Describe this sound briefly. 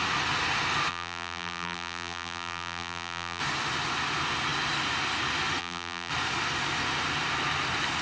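Shantui DH17C2 crawler bulldozers' diesel engines running steadily under load as they push mud and dirt.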